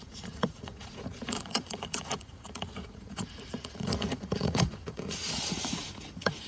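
Child car seat top-tether hook and strap webbing being handled and clipped onto the seat-back tether anchor: scattered small clicks and rustling, with one sharp click about four and a half seconds in.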